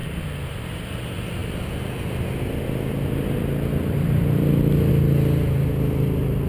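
Road traffic heard from a bicycle: a passing car's engine grows louder as it comes up alongside, loudest about five seconds in, then eases off, over a steady low road rumble.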